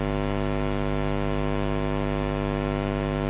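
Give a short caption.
Steady electrical mains hum: an unchanging low buzz with a long run of overtones, typical of a ground loop or interference in the audio feed.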